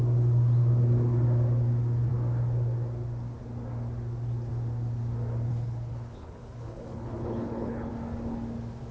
Off Whorlton Lane, Woolsington, UK - Area around source of Ouseburn
Recording in trees on bridle path off Whorlton Lane, near source of Ouseburn river near Newcastle Airport. Bird call in trees, wind in trees, aeroplane overhead. Recorded on Sony PCM-M10
Newcastle upon Tyne, UK, 21 August 2016